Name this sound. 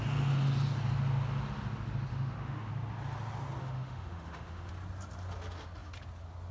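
diesel engine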